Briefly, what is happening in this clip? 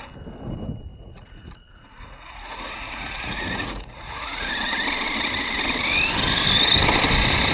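Revell Lion 4x4 RC car's electric drive motor and gears whining as it drives, heard from on board the car. It starts quiet with a few knocks.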